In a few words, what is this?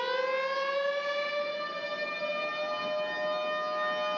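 siren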